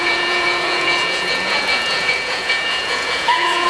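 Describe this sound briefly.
3-rail O-scale model steam locomotive's onboard sound system blowing a steam whistle in two long blasts.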